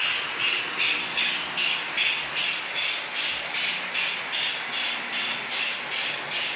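O scale model train running on the layout track, a steady mechanical rattle pulsing evenly about two and a half times a second.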